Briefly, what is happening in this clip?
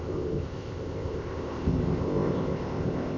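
Keikyu 1000 series car's Toyo IGBT-VVVF inverter and traction motors whining.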